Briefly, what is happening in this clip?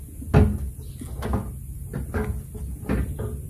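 Microfiber cloth wiping bug-and-tar remover across a loose painted car fender: irregular rubbing strokes with sharp knocks as the panel shifts on its plastic stand.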